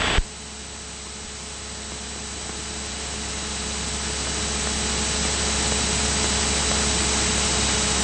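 Steady drone of a Cessna 172SP's four-cylinder Lycoming engine and the airflow, heard inside the cabin: a low hum under an even rushing hiss that starts about half a second in and slowly grows louder.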